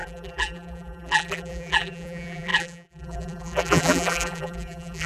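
A hooked tench splashing and thrashing at the surface of the lake as it is played in at the bank edge, the splashing starting about three and a half seconds in. Before it, a few short sharp chirps.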